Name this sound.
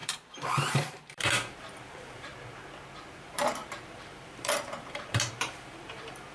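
sewing machine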